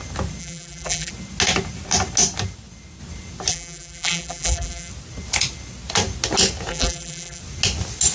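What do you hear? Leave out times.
Hand tools clicking and clinking irregularly as the throttle body's small T10 Torx screws are run down into the aluminium intake manifold: a ratchet clicking in short bursts.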